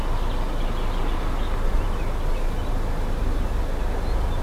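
Wind buffeting the microphone with an uneven low rumble that gusts a couple of times around the middle, and a few faint bird chirps above it.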